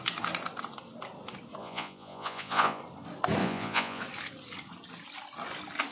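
Water sloshing and splashing in a plastic bucket as a muddy plastic instrument-cluster housing from a Honda Civic EG is dipped and rubbed clean by hand, with small clicks and knocks of plastic. The biggest splash comes about three seconds in.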